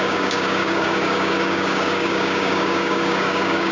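Steady electrical hum of the triple-wavelength diode laser hair removal machine running with its cooling on. There is a brief high chirp about half a second in.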